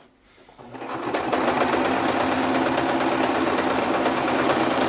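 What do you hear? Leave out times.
Bernette domestic sewing machine stitching a seam.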